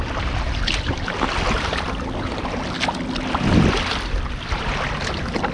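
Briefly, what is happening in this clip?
Kayak paddle strokes splashing in the water, with wind rumbling on the microphone.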